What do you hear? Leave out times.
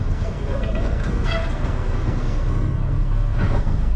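A truck's diesel engine running with a steady low rumble, heard from inside the cab as the truck moves slowly.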